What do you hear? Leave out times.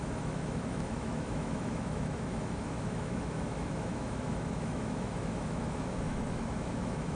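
Steady low rumbling noise that holds at one level without change throughout.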